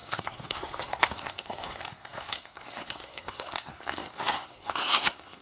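Clear plastic packaging of a cross-stitch kit crinkling as it is handled, with irregular crackles and a few louder rustles about halfway through and near the end.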